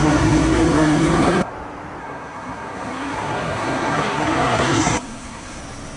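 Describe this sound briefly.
Land Rover Defender OCTA's twin-turbo V8 accelerating hard.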